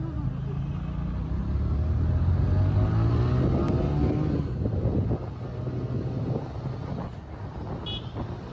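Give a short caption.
City street traffic heard from a moving vehicle.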